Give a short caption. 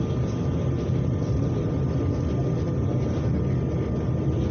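Z 20500-class double-deck electric commuter train standing at the platform with its onboard equipment running: a steady low hum under a constant high whine.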